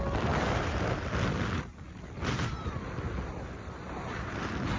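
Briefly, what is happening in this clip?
Wind buffeting the microphone of a phone on a speeding jet ski, over the watercraft's engine and rushing spray.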